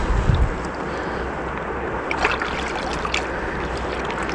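Steady rush of a river's flowing current, with a brief low rumble about the first half-second.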